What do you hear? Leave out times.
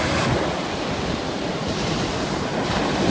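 Ocean surf: small waves breaking and washing up a sand beach.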